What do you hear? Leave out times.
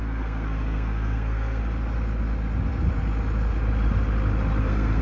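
Bobcat M970 skid-steer loader's engine running steadily while it works a snowy driveway.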